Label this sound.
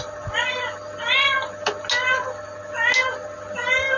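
cat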